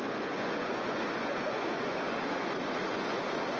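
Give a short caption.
River rapids rushing steadily, whitewater pouring over and around boulders.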